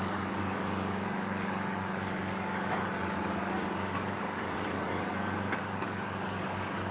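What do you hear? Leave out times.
Diesel engine of a tracked demolition excavator running steadily.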